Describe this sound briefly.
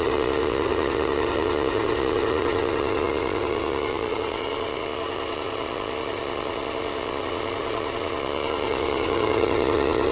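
Built-in air compressor of a JFEGWO 6000A 12-volt jump starter running steadily under load while it inflates a vehicle tire, a constant mechanical drone.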